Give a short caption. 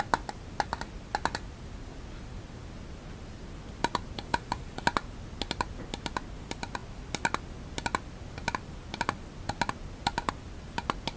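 Fingernails tapping on a Sakuma Drops candy tin.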